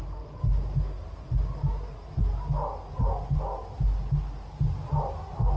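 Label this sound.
heartbeat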